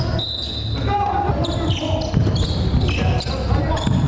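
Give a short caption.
Sounds of a basketball game in a gym: players' voices and shouts over the bouncing of the ball.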